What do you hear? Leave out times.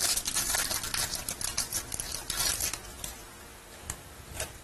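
Foil wrapper of a Bowman baseball card pack being torn open and crinkled.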